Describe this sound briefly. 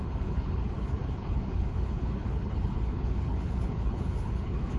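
Semi-truck diesel engine idling, heard from inside the cab as a steady low rumble.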